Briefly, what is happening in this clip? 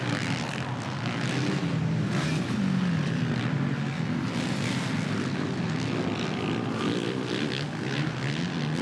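Several 450-class motocross bikes racing on a dirt track, their engines rising and falling in pitch as the riders work the throttle.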